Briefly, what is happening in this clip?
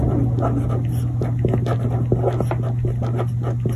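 Marker writing on a paper workbook page: faint, irregular strokes and taps throughout, over a steady low hum.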